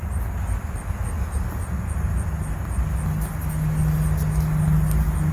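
An insect chirping at a high pitch, about three to four evenly spaced chirps a second, over a low rumble. A low steady hum comes in about two and a half seconds in.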